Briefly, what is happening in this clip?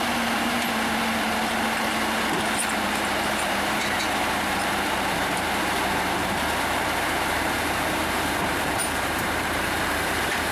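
Komatsu 931.1 forestry harvester's diesel engine running steadily with a droning tone as the machine creeps up onto a low-loader trailer.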